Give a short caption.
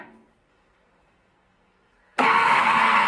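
Nagema bowl cutter (kutr).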